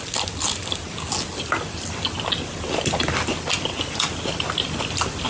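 A person chewing a mouthful of crunchy hard-shell taco. It is heard as a run of small, irregular crunches and mouth clicks.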